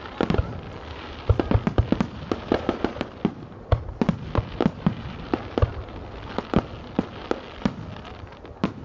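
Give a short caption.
Aerial fireworks shells bursting.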